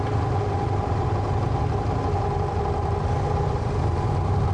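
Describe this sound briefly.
Motorcycle engines running, heard from a motorcycle riding past a line of waiting bikes.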